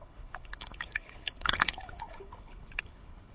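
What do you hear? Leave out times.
Muffled underwater sound through a submerged action-camera housing: scattered small clicks, bubble pops and gurgles of moving water.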